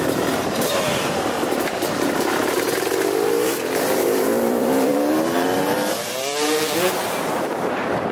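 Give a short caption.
Motocross dirt bike engine revving hard on freestyle jumps, its pitch swooping up and down in quick throttle blips.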